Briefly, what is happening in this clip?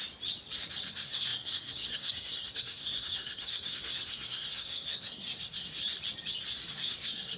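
Dense, unbroken chirping and chattering of small birds, a bird-call lure recording played from an MP3 player to draw birds to a trapping set, mixed with wild birds calling back.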